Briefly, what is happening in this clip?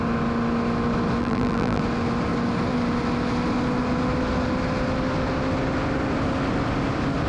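Formula Vee race car's 1200cc Volkswagen air-cooled flat-four engine running hard.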